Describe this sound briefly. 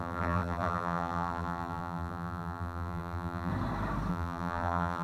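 Road noise inside a car driving on a wet street.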